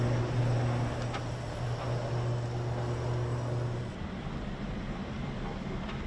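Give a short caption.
Steady low hum of heavy machinery at a steel plant, shifting in pitch and level several times.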